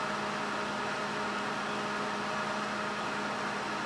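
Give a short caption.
A steady machine hum with an even hiss, unchanging throughout.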